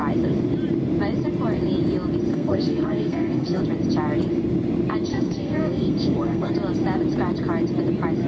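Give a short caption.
Steady cabin drone of a Boeing 737-800 in flight: its CFM56-7B jet engines and the rush of air along the fuselage, heard from a window seat inside the cabin.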